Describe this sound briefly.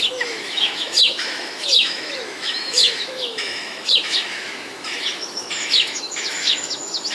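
A chorus of songbirds: many overlapping high chirps and fast trills.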